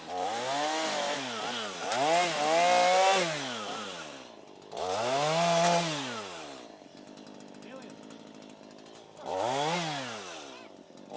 Sound effects > Other mechanisms, engines, machines
A small chainsaw cutting down overgrown bushes. Rode NTG-3 (with Rycote fuzzy) into Sound Devices MixPre6. Recorded June 2nd, 2025, in Northern Illinois.